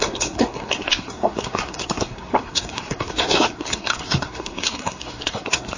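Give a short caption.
Close-miked eating sounds: a person chewing and lip-smacking on soft spicy braised fish. There is a steady run of short wet clicks and smacks, with a few louder ones.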